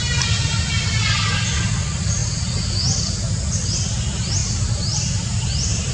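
Outdoor ambience: a bird repeats a short, high, rising chirp about every half second over a steady low rumble.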